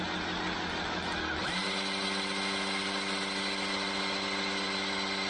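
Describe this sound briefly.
Electric drill spinning the oil pump of a Chevy 350 small-block through a priming tool, running steadily under load as it pushes oil up to the lifters and pushrods at about 65 psi.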